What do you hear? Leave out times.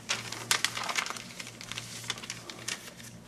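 Paper rustling and crinkling in a hushed room, with scattered small clicks and knocks.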